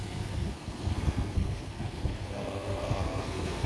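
Rice-processing machinery running in a grain shed, a grain sorter feeding an automatic bagging scale: a steady, dense hiss with an uneven low rumble underneath.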